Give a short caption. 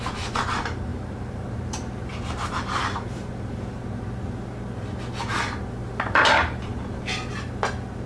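Kitchen knife cutting jello-filled orange halves into quarters on a wooden cutting board.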